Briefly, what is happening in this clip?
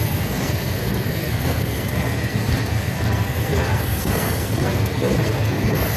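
Freight train of loaded military flatcars rolling past close by: steel wheels running and clattering over the rail.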